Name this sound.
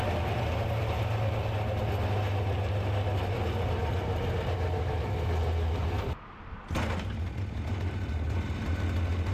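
chainsaw engine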